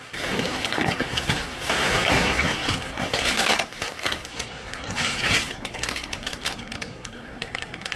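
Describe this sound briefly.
Crinkling and rustling of a foil insulated delivery bag and plastic bubble wrap being opened and pulled apart by hand, full of sharp crackles.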